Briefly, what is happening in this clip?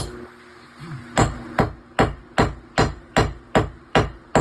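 Hammer driving a steel chisel into a concrete block wall: two blows.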